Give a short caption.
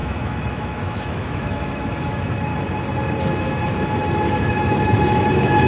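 A Trenitalia Jazz electric multiple unit pulling out of the station: a whine of electric motors over rolling wheel noise.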